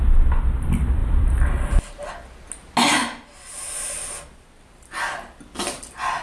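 A woman eats close to the microphone, then about two and a half seconds in gives one sharp, loud cough, followed by a few shorter coughs and throat-clearing.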